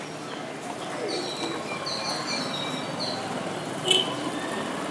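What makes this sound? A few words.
bird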